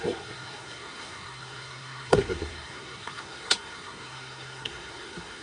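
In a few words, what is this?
cordless drill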